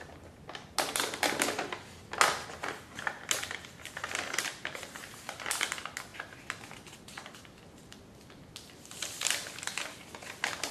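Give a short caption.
A sheet of thin Kami origami paper being folded and creased by hand, crinkling and crackling in quick irregular bursts as flaps are lifted and pressed flat.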